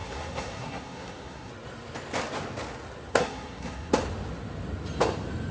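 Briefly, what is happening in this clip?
Plastic drink crates full of bottles being handled and stacked.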